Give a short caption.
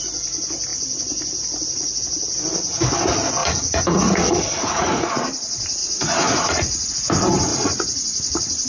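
Steady, high-pitched chorus of insects chirring in summer greenery.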